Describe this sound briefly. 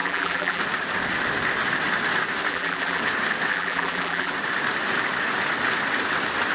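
Heavy hail pelting the ground and patio: a dense, steady rattle of countless pellets.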